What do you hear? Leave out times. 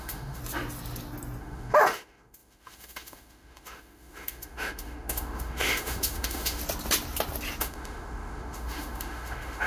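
A German shepherd giving single loud barks, about three spread through.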